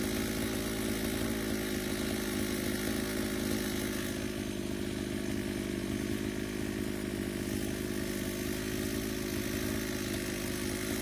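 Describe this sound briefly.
Petrol brush cutter (grass trimmer) engine running at a steady high speed while its nylon-line head cuts grass.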